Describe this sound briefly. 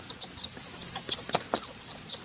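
Dry leaves and twigs crackling and snapping in quick irregular clicks as a newborn macaque crawls over them.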